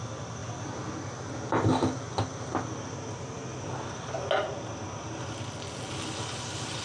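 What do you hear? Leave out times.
A thin metal utensil scrapes and clinks against a white nonstick frying pan in several short bursts as it pushes a pat of melting butter around.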